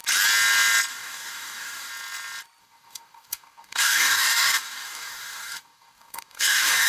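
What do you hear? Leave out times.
Electric sewing machine stitching in a string of short runs with a high whine, sped up, about eight starts and stops with a faint hum between them.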